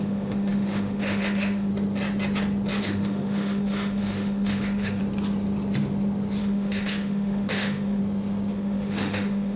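Foam model parts being handled and pressed together for gluing: dry rubbing and scraping, with a few sharp clicks in the second half. A steady low hum runs underneath.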